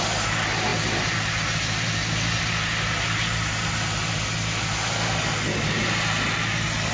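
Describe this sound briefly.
High-pressure hot-water washer jet spraying steadily, hissing as it rinses soap foam off a van's sheet-metal side panels, over the steady low hum of the washer's pump.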